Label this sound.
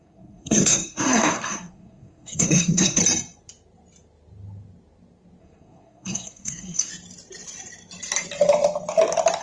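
ice cubes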